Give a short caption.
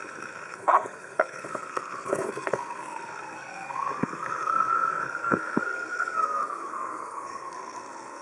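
A siren wailing slowly.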